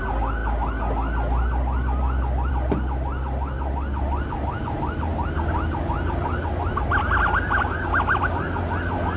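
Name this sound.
siren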